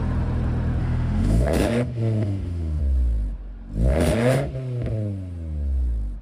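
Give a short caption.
Honda Civic (1996–2000) engine idling through an aftermarket muffler with a large polished tip, heard close to the tailpipe.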